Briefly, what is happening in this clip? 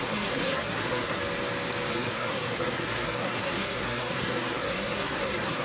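Cordless drill running steadily at one constant speed with a steady whine, spinning the channel-selector encoder shaft of a Stryker CB radio as a wear test.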